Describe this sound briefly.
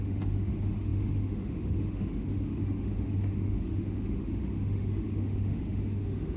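Jet airliner cabin noise while taxiing: a steady low rumble with a constant hum.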